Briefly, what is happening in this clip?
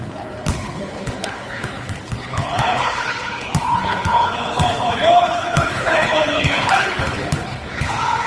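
Many footballs being dribbled and kicked on a wooden gym floor, a scatter of irregular soft thuds and knocks, with children's voices calling out over them, all echoing in a large hall.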